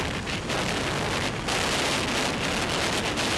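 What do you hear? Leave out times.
Motorbike riding through city traffic: a steady low engine and road rumble with wind buffeting the microphone.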